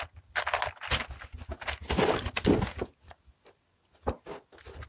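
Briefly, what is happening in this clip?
Plastic LEGO Technic parts clicking, rattling and scraping as they are rummaged through in plastic sorting trays and handled, in irregular bursts with sharp clicks between.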